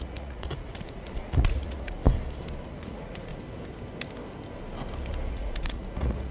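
Embroidery needle and white thread being drawn through cotton fabric stretched in a wooden hoop: soft scattered clicks and rustles of stitching, with two sharp thumps a little over one and a half seconds in.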